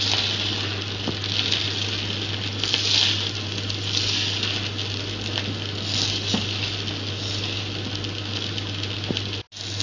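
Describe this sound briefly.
Cooked white rice being turned and fluffed in a pot with a silicone spatula, with a faint sizzle from the spoonful of ghee stirred through it.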